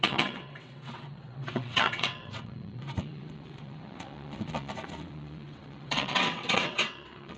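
Clatter and knocks of hard objects being handled, in three short spells, over a steady low hum.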